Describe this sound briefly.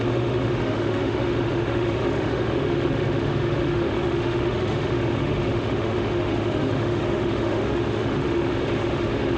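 John Deere 5085M tractor's diesel engine running steadily while it drives a brush hog (rotary cutter) down a trail: an even drone with no change in engine speed.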